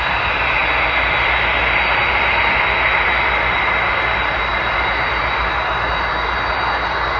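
A model subway train running along three-rail model track: a steady whirring rush of its motors and wheels, swelling slightly a couple of seconds in as the cars pass close, with a thin high whine underneath.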